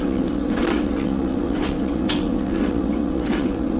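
A mouthful of Sour Patch Kids cereal being chewed: a few scattered crunches over a steady hum.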